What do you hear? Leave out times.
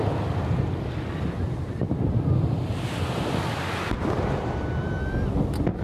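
Aerial firework shells launching and bursting.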